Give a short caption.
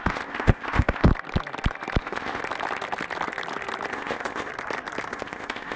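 Crowd applauding.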